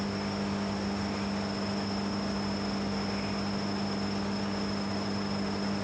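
Steady electrical hum from running aquarium equipment, a low drone with a thin high whine and a background hiss, unchanging throughout.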